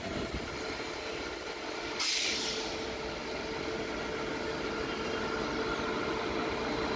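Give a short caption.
WAP-7 electric locomotive hauling its train slowly out of the station, its running noise and a steady hum growing louder as it draws closer.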